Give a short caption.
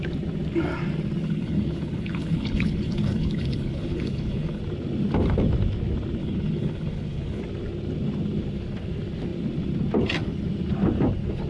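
Steady low rumble and hum aboard a small aluminum fishing boat, broken by a few sharp knocks.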